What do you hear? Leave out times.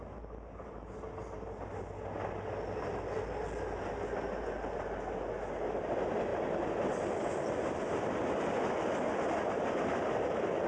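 Short freight train rolling past, its steel wheels running on the rails.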